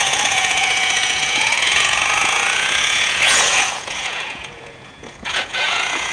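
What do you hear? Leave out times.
1/5-scale 4WD electric RC car with a brushless motor, whining high as it drives, the pitch rising and falling over and over as it speeds up and slows down, with the loudness swelling and fading as it comes close and moves off.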